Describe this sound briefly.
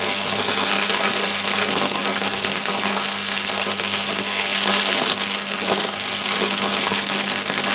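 High-voltage arcing through bacon wired to a microwave oven transformer, the meat burning where the current passes.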